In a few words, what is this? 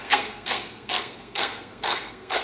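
forearm cap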